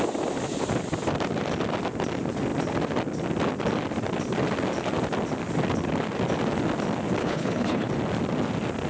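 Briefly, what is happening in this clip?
Wind buffeting the microphone of a camera held out of a moving steam-hauled train, over the steady rumble of the train running along the track.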